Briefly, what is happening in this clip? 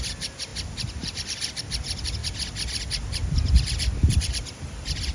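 Common myna nestlings begging in a tree-hole nest while a parent feeds them.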